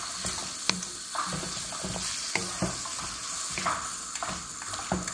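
Tomato and onion masala sizzling in a steel kadai, with a wooden spatula scraping and clicking against the pan.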